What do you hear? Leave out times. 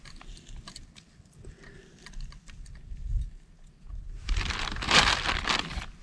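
Crunching and crinkling as food is crumbled by hand into a camping pot.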